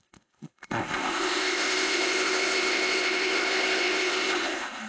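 Canister vacuum cleaner switched on about a second in, its motor spinning up to a steady whine over the rush of air, then switched off near the end, the whine falling in pitch as it winds down.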